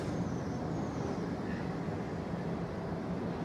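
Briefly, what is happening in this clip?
TfL Rail Class 345 Aventra electric train moving slowly along the platform, a steady low rumble of wheels and running gear. A few faint high chirps sound over it.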